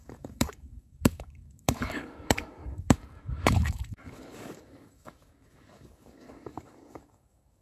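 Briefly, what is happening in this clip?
A hatchet chopping at pond ice.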